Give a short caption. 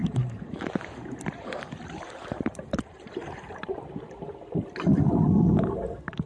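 Underwater sound of scuba divers' regulator exhalations.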